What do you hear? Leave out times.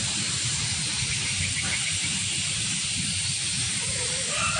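Domestic cat meowing.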